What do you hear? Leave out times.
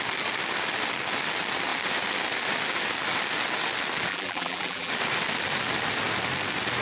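Heavy rain pouring down in a steady, dense hiss, mixed with floodwater rushing across a road.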